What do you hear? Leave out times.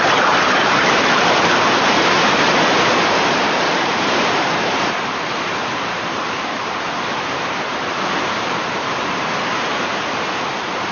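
Jet engines on an aircraft carrier flight deck, from F/A-18 Super Hornet turbofans.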